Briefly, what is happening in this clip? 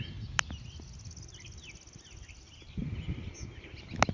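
Many birds chirping and trilling around a pond, with some longer buzzy trills among the short calls.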